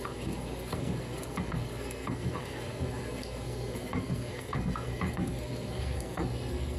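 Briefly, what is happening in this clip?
Spatula pressing and smearing freshly churned butter on a wooden cutting board to squeeze out the leftover buttermilk.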